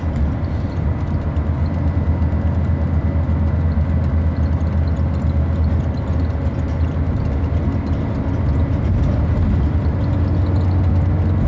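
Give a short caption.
Engine and running noise of a Scania-chassis Alexander Dennis Enviro 400 double-decker bus, heard from inside the passenger cabin: a steady low drone.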